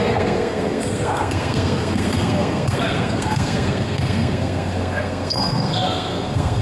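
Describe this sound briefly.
A volleyball being struck and bouncing on a hard court: scattered sharp slaps.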